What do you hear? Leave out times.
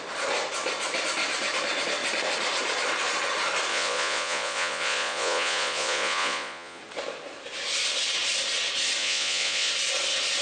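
Hand abrasive cleaning on the cast-iron engine block of a Belarus 820 tractor, as the block is readied for its cylinder liners.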